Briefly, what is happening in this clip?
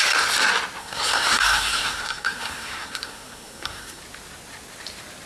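Cardstock being handled: sliding, rustling and scraping on a cutting mat as the paper box panels are moved, folded over and pressed flat, in a few short spells with light taps and quieter stretches between.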